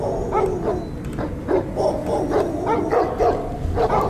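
Hounds barking faintly: a run of short barks.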